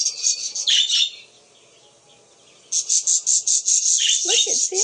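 Budgerigars chirping in a rapid, evenly repeated run of high chirps, about six a second. The run stops for about a second and a half in the middle, then starts again and carries on.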